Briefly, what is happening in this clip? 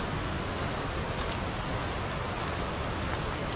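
Steady rushing of a fast, swollen river running in rapids: a dense, even wash of water noise.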